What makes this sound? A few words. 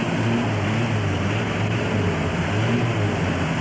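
engine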